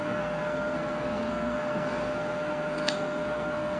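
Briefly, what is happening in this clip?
Carving knife whittling a wooden block by hand: scattered faint clicks as the blade slices off chips. A steady hum with a constant whine runs underneath and is the loudest sound.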